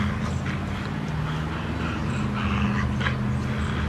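Airedale terrier tugging hard at a stuck stick held in her jaws: a run of short, irregular huffing and rustling noises from her breath and the twiggy branch.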